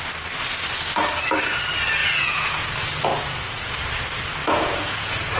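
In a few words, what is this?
frying pan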